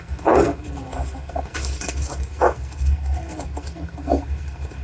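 Racing pigeons in a loft cooing faintly, with three short sharp thumps; the loudest comes about half a second in.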